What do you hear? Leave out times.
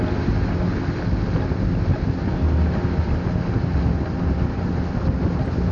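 Speedboat under way, its engine running steadily beneath a dense rush of wind buffeting the microphone and water streaming past the hull.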